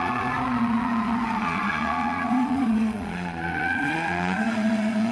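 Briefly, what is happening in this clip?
Toyota AE86's four-cylinder engine revving hard on a circuit lap, its pitch climbing and falling, with two sharp drops and recoveries, over continuous tyre squeal from drifting.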